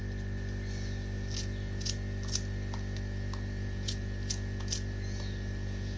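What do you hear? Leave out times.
Garlic cloves being peeled by hand and with a small knife: scattered light clicks and crackles of the papery skins.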